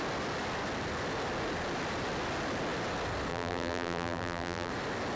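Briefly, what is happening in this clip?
Loud, steady rush of wind and propeller noise on board a Dynam Pitts RC plane in flight, heard through its keychain camera's microphone.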